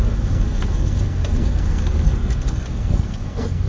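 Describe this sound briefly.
Drift car heard from inside the cabin.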